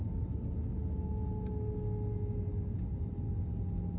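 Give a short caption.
Inside an Airbus A320-family airliner's cabin while it moves on the ground: a steady low rumble with a hum of engine tones that drift slowly down and up in pitch.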